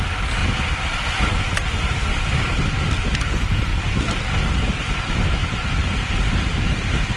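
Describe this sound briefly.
Wind buffeting a GoPro microphone while moving at speed: a steady, loud rush with a heavy low rumble, over a faint constant hum from the bike's tyres and drivetrain on the road.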